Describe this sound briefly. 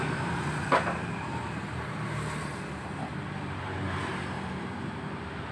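Steady motor-vehicle engine and road noise, with three short sharp clicks spread through it as plastic scooter body parts and the storage box are worked loose by hand.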